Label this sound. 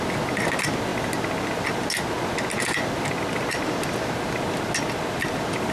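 key in lock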